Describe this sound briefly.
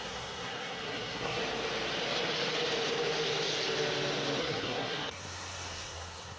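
Vintage red museum tramcar drawing near and passing close by, its rolling noise on the rails growing louder with a steady hum of several tones.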